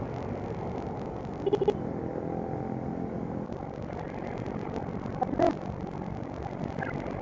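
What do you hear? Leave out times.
Motorcycle engine and road noise picked up by a camera mounted on the bike while riding through city traffic.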